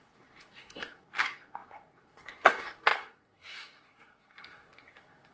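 Hard plastic toy car body shell being handled and set onto a radio-control monster-truck chassis: a handful of light plastic clicks and knocks, the two loudest close together about two seconds in.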